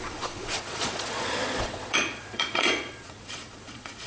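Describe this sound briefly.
Steel hand tools working on bicycle parts: scraping and rubbing.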